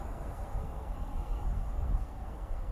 The Genval station. Someone is phoning just near me and a few time after the train arrives. Passengers board inside the train ; it's going to Brussels. A few time after, a second train arrives. It's not stopping in the station.